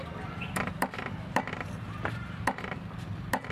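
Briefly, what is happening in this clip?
Meat cleaver chopping through frog legs and carcasses onto a wooden chopping block.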